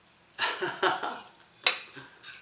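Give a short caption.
Serving spoon scooping sauced pasta out of a metal pot and knocking against the pot and a plate.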